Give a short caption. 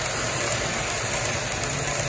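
N-scale model Odakyu Romancecar 50000 VSE train running on the layout track.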